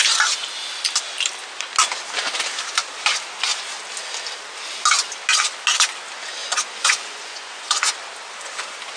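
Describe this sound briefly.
Metal spoons and utensils clinking and scraping against metal plates and pots in irregular sharp clicks.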